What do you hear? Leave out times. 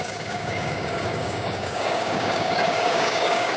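Norfolk Southern intermodal freight cars rolling past loaded with containers and highway trailers: a steady loud rumble and rattle of wheels on rail, with a continuous squealing tone from the wheels and scattered rail clicks.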